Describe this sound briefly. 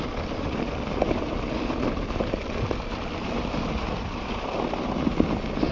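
KTM Ultra Fire 27.5 mountain bike rolling fast over leaf litter and cobbles, tyre noise and crackling leaves mixed with steady wind rumble on the chest-mounted action camera's microphone.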